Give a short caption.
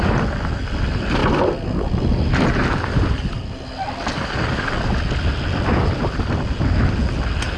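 Wind rushing over the camera microphone of a mountain bike riding fast down a dirt trail, with rolling tyre noise on dirt and gravel. Scattered knocks and rattles come from the bike over bumps.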